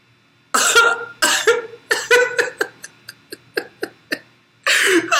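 A man laughing into his hand: a burst of laughs about half a second in that trails off into shorter, fainter pulses, then a louder burst of laughter near the end.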